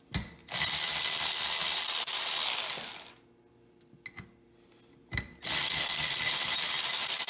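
Cordless electric ratchet spinning bolts out of a Model T differential's ring gear, in two runs of about two and a half seconds each. Each run follows a click as the tool is set on a bolt.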